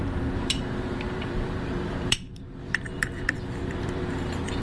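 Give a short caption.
Steady workshop background hum and noise.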